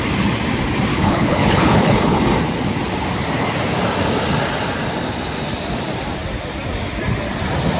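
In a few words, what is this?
waves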